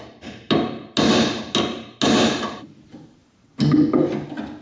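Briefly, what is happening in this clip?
Hammer striking a steel pin punch set into an antique iron held in a vise.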